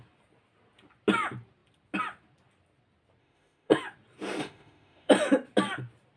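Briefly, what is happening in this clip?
A man coughing.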